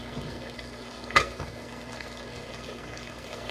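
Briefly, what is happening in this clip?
Oxtail pieces sizzling as they fry in oil in a cast-iron skillet, a steady crackle while they brown.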